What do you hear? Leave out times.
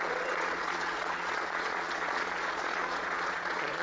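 A congregation applauding in a large room, a steady patter of many hands clapping that slowly dies down.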